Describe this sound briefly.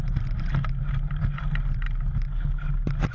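Mountain bike riding noise picked up by a camera on the bike: a steady, loud low rumble of wind on the microphone and tyres rolling over dirt and dry leaves, with frequent sharp clicks and rattles from the bike over the bumps.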